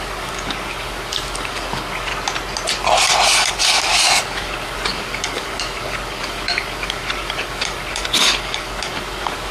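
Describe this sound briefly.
Wooden chopsticks clicking and scraping against a ceramic rice bowl while eating, a steady scatter of small sharp clicks.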